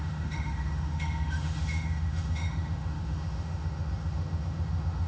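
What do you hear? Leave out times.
Union Pacific diesel locomotive leading a freight train slowly past, its engine giving a steady low drone.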